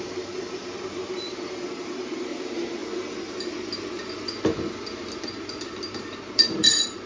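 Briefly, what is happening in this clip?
Kitchen clatter: glass and metal clinking.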